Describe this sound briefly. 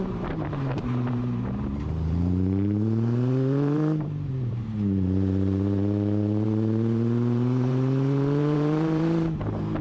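Ford AU Falcon's 4.0-litre inline-six exhaust, through extractors and a 2.5-inch cat-back with a centre muffler, under hard acceleration. The revs climb.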